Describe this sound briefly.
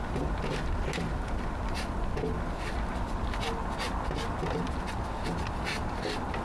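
Cats eating from a foil tray.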